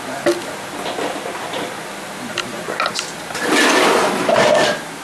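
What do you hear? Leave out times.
Handling noise as a camera is moved around.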